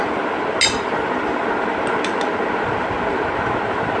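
Steel spoon clinking against a small glass bowl as a thick paste is mixed: a ringing clink at the start, a louder one about a second in, then a few faint taps around two seconds, over a steady background hiss.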